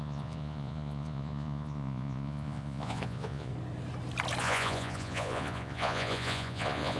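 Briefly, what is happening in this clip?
A steady low engine hum with slowly sweeping, wavering overtones.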